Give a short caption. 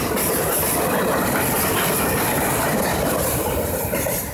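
Freight train cars rolling past on the rails, loud and steady.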